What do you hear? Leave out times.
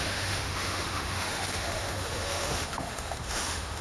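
Radio-controlled scale crawler truck driving forward, its electric motor and gears whirring steadily as it crawls over dirt, with a few small clicks of rocks or sticks under the tyres.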